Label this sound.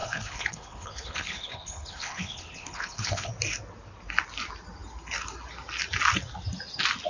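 footsteps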